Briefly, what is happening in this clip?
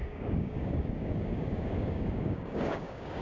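Heavy wind buffeting on the microphone of a camera carried while riding, a steady loud rumble with several brief surges of hiss.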